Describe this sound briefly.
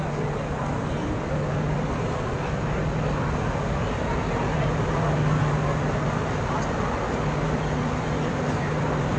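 Busy railway platform ambience: many voices talking and people moving about, with a low steady drone that comes and goes.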